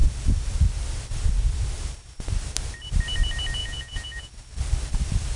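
Gusty wind rumbling on the microphone. About two and a half seconds in comes a click, then a quick run of short high beeps that alternate between two pitches for about a second and a half.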